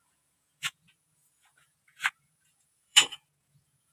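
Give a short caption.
A few scattered metal clicks and clinks from a spanner working on hydraulic hose fittings.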